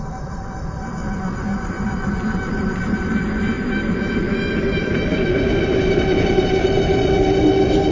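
An ambient drone of many sustained, layered tones over a low rumble, slowly swelling louder.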